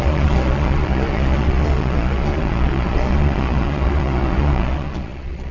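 Car road and tyre noise heard from inside the cabin while driving through a road tunnel: a steady loud rumble and hiss. About four and a half seconds in, it drops off noticeably as the car comes out of the tunnel.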